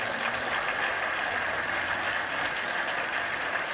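Large audience applauding: steady, dense clapping throughout.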